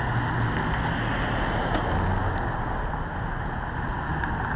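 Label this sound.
vehicle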